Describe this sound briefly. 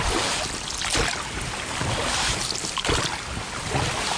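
Gear being packed into a small boat and the boat getting under way.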